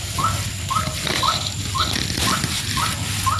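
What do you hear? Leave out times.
White-breasted waterhen calling.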